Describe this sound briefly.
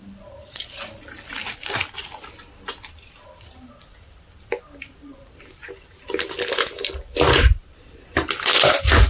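Sequin-filled glitter slime being kneaded and squeezed by hand.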